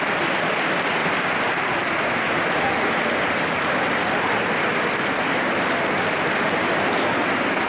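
A large audience applauding steadily, a dense, even clatter of many hands clapping without a break.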